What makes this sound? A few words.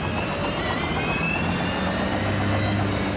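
wheel loader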